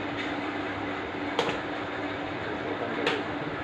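Steady background machine hum with a constant low whine, broken twice by short sharp clicks about a second and a half apart as the plastic louvre grille of an air cooler is handled.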